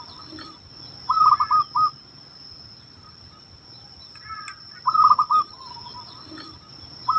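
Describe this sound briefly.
Zebra dove (perkutut) cooing.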